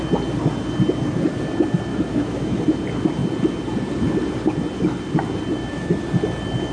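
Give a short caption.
Water bubbling and splashing in a tank of young eels feeding at the surface, many small irregular pops over a steady watery noise, with a faint steady high tone throughout.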